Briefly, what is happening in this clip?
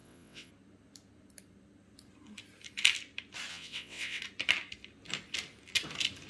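Small plastic LEGO pieces clicking and rattling as they are picked through and handled on a plastic baseplate.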